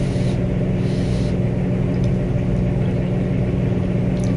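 Steady low hum of a room appliance, with faint slurping as spaghetti noodles are sucked in.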